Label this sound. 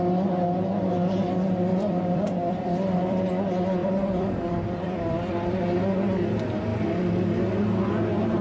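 hydroplane engine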